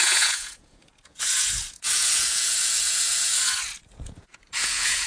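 Cordless electric ratchet spinning out 10 mm oil pan bolts. The motor runs in four short bursts, the longest about two seconds.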